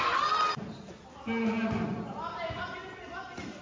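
Voices shouting across a basketball court, some held as long calls, with the thumps of a basketball bouncing on the concrete floor. There is a short lull about a second in.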